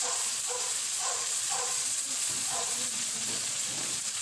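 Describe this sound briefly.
Diced carrot, onion and bell pepper sizzling in a hot pan with a steady hiss, while a spatula stirs and scrapes against the pan in short repeated strokes.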